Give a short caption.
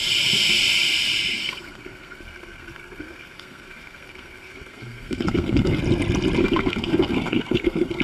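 Scuba diver breathing through a regulator underwater.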